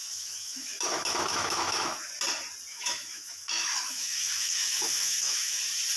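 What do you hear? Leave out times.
Food sizzling in a hot pan.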